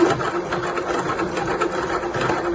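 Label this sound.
sewing machine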